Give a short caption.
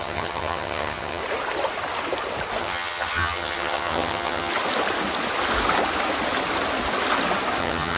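Shallow, rocky stream running steadily, with splashing as a corgi wades through the water, and a few short low bumps.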